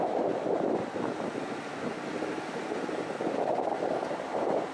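Wind buffeting the microphone of a camera mounted on a moving car: a loud rushing noise that swells and dips in irregular gusts.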